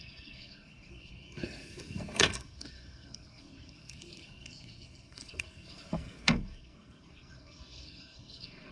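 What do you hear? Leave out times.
A few sharp knocks and handling noises from working a hook out of a bluegill that swallowed it.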